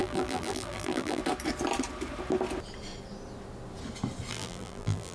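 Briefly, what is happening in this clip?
Quick small clicks and ticks of a hand screwdriver turning screws into a plywood jig plate, over a steady hum.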